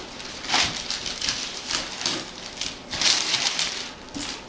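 Paper and cardboard rustling and crinkling as a gift box is opened and its packing pulled out, in short bursts, the loudest about a second in and about three seconds in.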